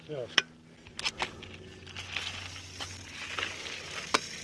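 Mountain bike rolling slowly over a dry dirt trail, its tyres crunching and crackling on grit, with a few sharp clicks and knocks from the bike.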